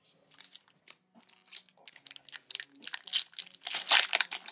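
Crinkling and tearing of a baseball card pack's wrapper as it is ripped open. Sparse sharp crackles at first, growing busier and louder over the last couple of seconds.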